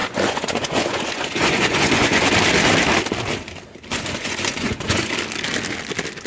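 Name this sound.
wrapping paper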